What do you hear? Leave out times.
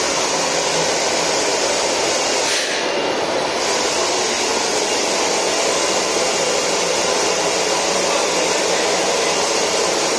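Vibrating sieve installation running with a loud, steady rushing noise.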